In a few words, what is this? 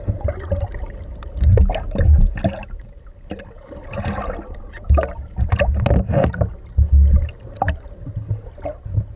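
water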